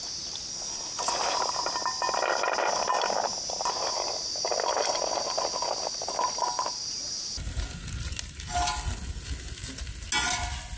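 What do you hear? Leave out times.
Whole prawns frying in mustard oil on a hot iron tawa, sizzling steadily, with repeated scraping strokes as they are stirred and turned, and a few sharp clicks.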